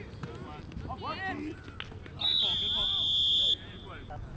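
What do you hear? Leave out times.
Players shouting on a flag football field.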